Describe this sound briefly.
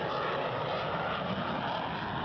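Jet noise of a JAS 39 Gripen fighter flying a display pass, a loud continuous rush with bands that sweep down and back up in pitch as it passes.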